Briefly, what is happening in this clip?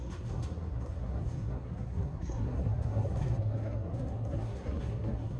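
Tatra T3R.P tram running on the rails, heard from on board.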